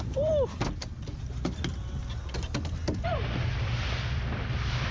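Wind buffeting the microphone over a boat's low rumble, with scattered sharp clicks and two short rising-and-falling squeaks; after about three seconds the sound changes to a steady hiss of wind and splashing water.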